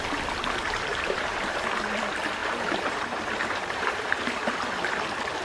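Steady rushing of running water from a nearby stream, an even outdoor wash with no distinct events.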